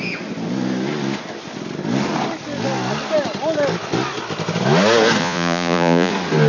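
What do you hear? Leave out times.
Enduro motorcycle engine revving in repeated rising-and-falling bursts as the bike churns through deep mud, with muddy water splashing.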